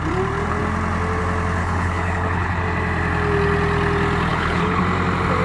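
Case 580K backhoe's four-cylinder diesel engine running steadily as the machine drives with a loaded front bucket, getting a little louder as it approaches about halfway through.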